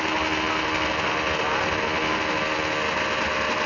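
Drag-racing snowmobile engine running at a steady, fairly constant pitch while the sled sits at the start line.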